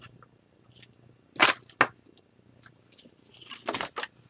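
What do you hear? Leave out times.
Hands handling cord strung with woven rattan balls and wooden beads: scattered crackling and rustling.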